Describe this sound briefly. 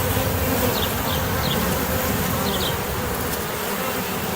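Honeybees buzzing at a hive entrance.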